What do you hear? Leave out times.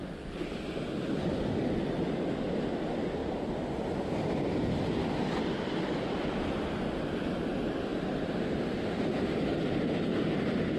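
Ocean surf breaking and washing up a sandy beach.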